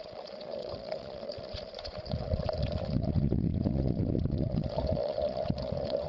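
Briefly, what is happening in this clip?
Water sloshing and gurgling against a camera held underwater.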